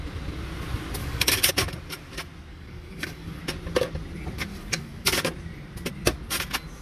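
A metal spoon and knife scraping and clicking against fruit, a plastic jug and a cutting board: a run of sharp scrapes and taps about half a second in, single clicks after it, and another cluster from about four and a half seconds in. A steady low rumble of street traffic runs underneath.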